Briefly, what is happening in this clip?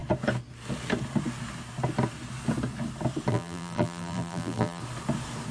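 Brother Standard hand-cranked drum carder with fine carding cloth turning, with a fast, uneven ticking and rustle as the wire teeth take up Targhee wool.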